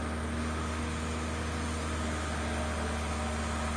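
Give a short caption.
Sawmill machinery running steadily: a constant low hum with a few fainter higher tones that come and go.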